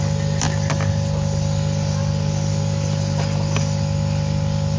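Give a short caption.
Electric aquarium air pump humming steadily as it aerates a bucket of fermenting lemna minor liquid fertilizer.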